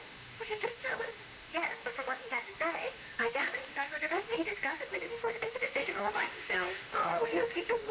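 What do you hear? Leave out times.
Indistinct speech throughout, with no words clear enough to make out; the voices sit in a narrow middle range with little bass or treble.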